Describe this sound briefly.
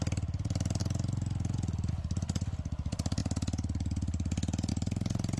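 Small dirt-bike engines running steadily at low speed in a low gear on a rough trail.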